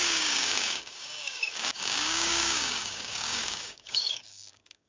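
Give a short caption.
Handheld electric drill whining as its bit bores into a steel bar, the motor pitch rising and falling as the trigger is squeezed and eased.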